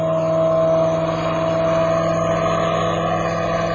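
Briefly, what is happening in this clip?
Small open-frame single-seat helicopter in flight, its engine and rotor running steadily.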